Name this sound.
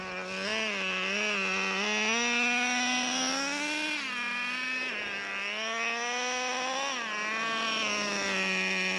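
nitro RC engine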